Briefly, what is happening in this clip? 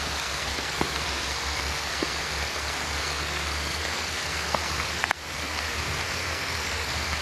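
Heavy tropical rain pouring steadily onto palm fronds, foliage and river water, a dense even hiss with a few faint drop ticks.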